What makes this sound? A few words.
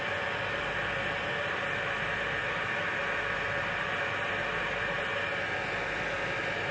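hair dryer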